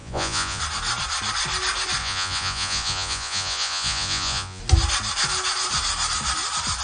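Sandpaper block being rubbed back and forth over a sheet of balsa wood in quick, even strokes, smoothing the joined wing skin. The strokes break off briefly a little past halfway, with a thump as the block comes down again.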